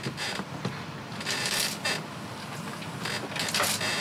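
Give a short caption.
Scattered knocks and clicks of hands and tools working at a motorhome's entry-step treads.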